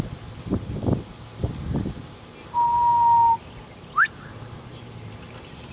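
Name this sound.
whistle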